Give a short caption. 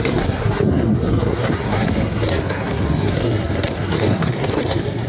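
Motorcycle running over a rocky dirt track, its low engine rumble mixed with rattling and frequent knocks from the bike jolting over stones.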